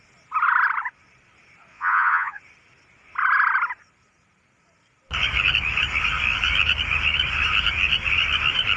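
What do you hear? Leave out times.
A run of separate animal calls.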